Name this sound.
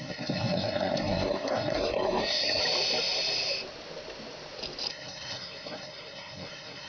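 scuba regulator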